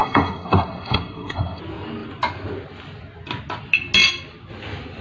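Hands tossing cut potato fingers in a bowl with gram flour and spices: irregular light clicks and knocks of the pieces and fingers against the bowl, with one sharper click about four seconds in.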